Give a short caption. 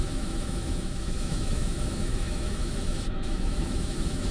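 Airbrush spraying paint with a steady air hiss over a constant low motor hum.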